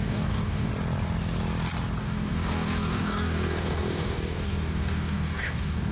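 A small engine running steadily nearby: a constant low hum, with a sharp click about one and a half seconds in.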